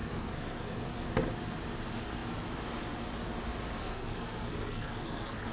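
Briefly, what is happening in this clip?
An insect trilling steadily at one high pitch.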